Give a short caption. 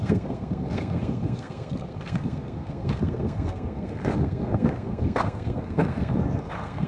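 Footsteps on granite steps and gritty sand, irregular scuffs and steps, with other visitors talking indistinctly in the background.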